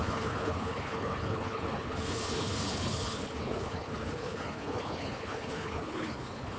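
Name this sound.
train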